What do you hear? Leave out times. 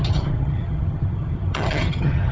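Short bursts of metallic clicking and clatter from hand tools and parts being worked at a front wheel hub and brake rotor.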